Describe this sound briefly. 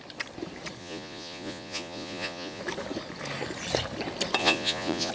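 Eating sounds from a shared pot of pork back-bone stew: lips smacking and sucking meat off the bones, with many short clicks of tongs and chopsticks against the metal pan and bowls.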